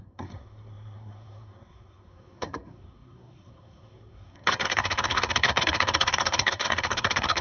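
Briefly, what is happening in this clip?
HP Envy 5010 printer's drive mechanism, a motor turning a worm gear against a white plastic gear, making an awful racket.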